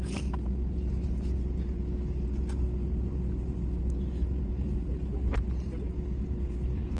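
Cabin noise of an Airbus A320 taxiing: a steady low rumble from the idling engines and the air system, with a constant hum and a few light knocks from the cabin as the aircraft rolls.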